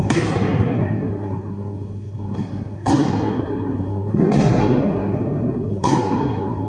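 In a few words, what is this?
tennis ball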